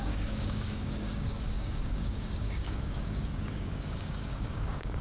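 Outdoor background noise with a low, steady rumble and a faint, steady, high insect buzz. A single sharp click comes about five seconds in.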